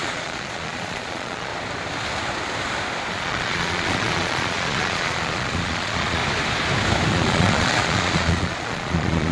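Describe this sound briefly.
Ocean surf breaking on a sandy beach.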